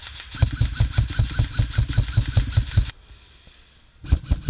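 Airsoft electric rifle (AEG) firing full-auto: its gearbox cycling in a long rapid burst of evenly spaced shots that stops about three seconds in, then a short burst of a few shots near the end.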